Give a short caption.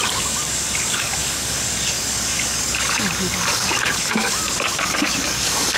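Hands and feet splashing and squelching in shallow muddy water, in three short bursts.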